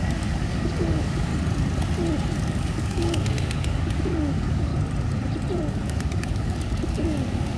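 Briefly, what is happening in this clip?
Pigeons cooing in short repeated low calls, over a steady low rumble.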